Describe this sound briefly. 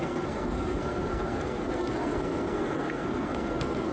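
7.5-inch gauge miniature train running along the track, its engine giving a steady drone with a low rumble from the running gear.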